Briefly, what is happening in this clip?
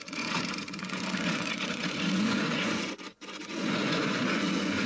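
Battery-powered Plarail toy train's motor and gears whirring as it hauls up a steep plastic spiral mountain track, with the plastic wheels and cars rattling on the track.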